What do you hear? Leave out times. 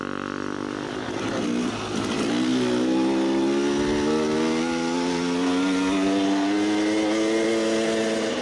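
Two-stroke dirt bike engine under way, its pitch rising and falling as the rider rolls on and off the throttle.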